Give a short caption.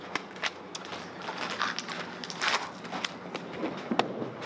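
A rubber mallet knocks the mould walls off a cured epoxy resin pour, with irregular sharp knocks and cracks as the epoxy and tape edges break free. A few longer ripping noises come as the taped mould sides are pulled away.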